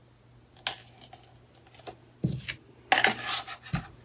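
Red plastic paint cups being handled and set down on a table: a light click, a knock, a short scraping rustle about three seconds in, and a thump at the end.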